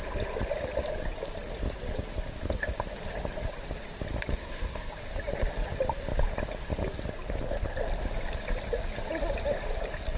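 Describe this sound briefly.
Underwater sound from a camera held just below the surface of shallow water: a steady muffled wash of moving water with scattered sharp clicks.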